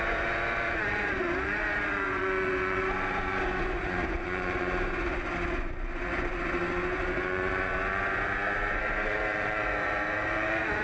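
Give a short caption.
2008 Yamaha R6's inline-four engine running hard at high revs during a race, heard from on the bike.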